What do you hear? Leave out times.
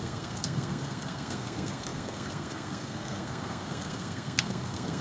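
Thunderstorm.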